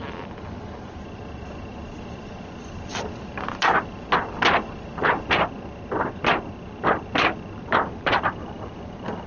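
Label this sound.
tapping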